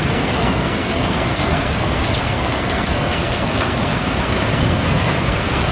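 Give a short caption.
Steady thunderstorm rain.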